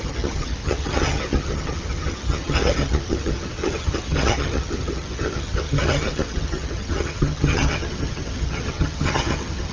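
Fine steel nib of a Penbbs 380 metal fountain pen writing quickly across notebook paper, a steady run of pen strokes rising and falling with each written word.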